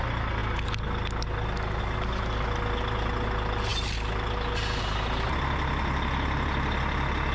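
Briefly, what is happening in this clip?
Heavy truck's engine running slowly as its tyre rolls over and crushes plastic toys.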